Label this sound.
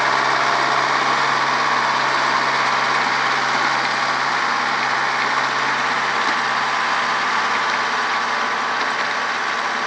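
tractor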